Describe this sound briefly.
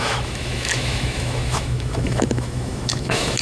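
Scattered clicks and light rustles of a handheld e-collar transmitter and collar being picked up and handled, over a faint low steady hum.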